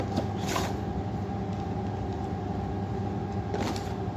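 A steady mechanical hum with several fixed tones, with a few brief rustles and taps of a cardboard box and packaging being handled, the loudest about a second in and near the end.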